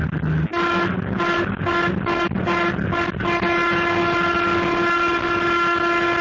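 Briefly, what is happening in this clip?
Running rumble of a moving vehicle.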